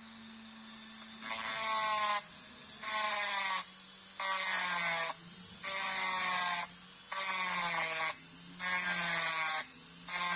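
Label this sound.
rotary tool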